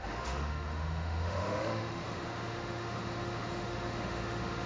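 Big farm tractor diesel engines, a John Deere and a Steyr 6225, revving up: a brief sharp sound about half a second in, then the engine note rises over a second or so and holds steady at high revs, as the tractors pull against each other in a tug-of-war.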